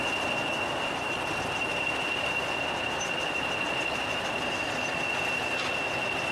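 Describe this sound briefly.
Class 40 diesel locomotive 40106 giving its steady high turbocharger whistle, the sound that earned the class the nickname 'Whistler', over the rumble of its English Electric engine as it draws slowly away with a Class 37 behind.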